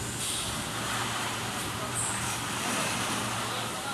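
Injection moulding machinery humming steadily on the factory floor, with two short hisses about half a second and two seconds in.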